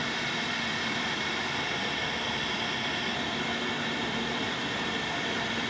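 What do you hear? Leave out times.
Steady din of a fruit-canning production line's machinery running: a dense, even noise with several steady high tones over it.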